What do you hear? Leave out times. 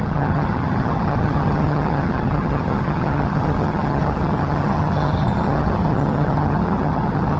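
Steady road traffic noise from cars and taxis on a busy multi-lane road.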